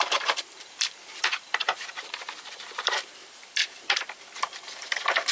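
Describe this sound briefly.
Small screwdriver backing out the bottom-cover screws of a laptop: irregular sharp clicks and short scratches of the bit in the screw heads, with the small screws and tool tapped down on a plastic-covered surface.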